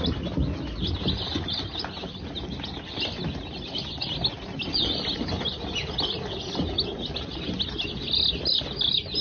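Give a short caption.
A crowded flock of young Rhode Island Red and Black Australorp chicks peeping nonstop, with many short, high chirps overlapping.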